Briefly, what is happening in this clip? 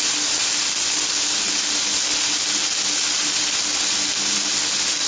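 Chopped onion, tomato, peas and capsicum sizzling steadily in hot oil in a nonstick frying pan on medium heat.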